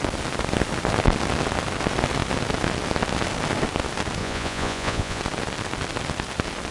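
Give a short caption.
Steady hiss and crackle of an old film soundtrack carrying no programme sound.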